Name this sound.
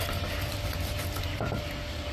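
plate handling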